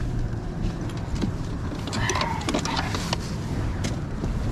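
Clunks, clicks and rattles of a Garmin bow-mount trolling motor being handled and lowered off its deck mount, over a steady low rumble.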